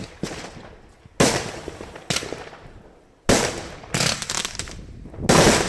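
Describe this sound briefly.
Aerial fireworks bursting overhead.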